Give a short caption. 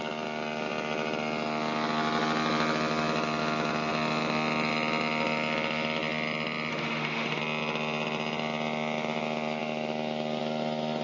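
OS .65 AX two-stroke glow engine of an RC Bf 109 scale model idling steadily on the ground, rising a little in speed now and then.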